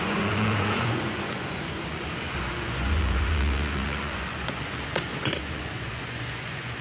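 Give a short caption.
Plastic ketchup sachet crinkling as it is handled close to the microphone.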